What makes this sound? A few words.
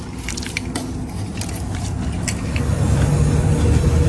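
air handler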